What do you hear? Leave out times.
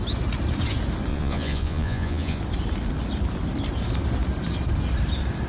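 Birds chirping in short, high calls again and again over a steady low background rumble.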